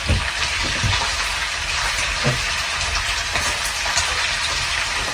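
Bacon and mini sausages frying in a pan: a steady crackling sizzle with a few faint low knocks.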